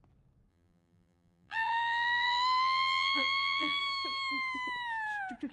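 A woman bursts into a loud, high crying wail nearly two seconds in, one long held note that rises a little and then sags, breaking into wavering sobs near the end.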